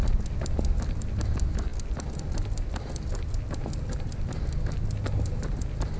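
Quick, even clicking of running footfalls and paws on pavement, about five a second, over a steady low rumble of wind and motion on the camera's microphone.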